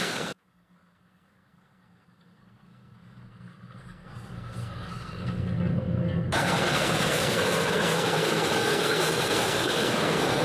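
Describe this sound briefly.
Steam locomotive 423.009 working a train: steady, rapid rhythmic exhaust chuffing.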